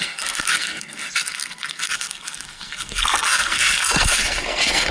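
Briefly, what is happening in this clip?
Yabby net being hauled in by its rope through shallow creek water.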